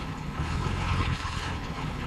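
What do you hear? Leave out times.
John Deere 5405 4WD tractor's diesel engine running as it drives over ploughed ground. Its pitch eases down and the sound fades as it pulls away.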